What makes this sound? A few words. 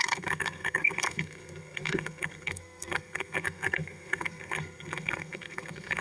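computer mouse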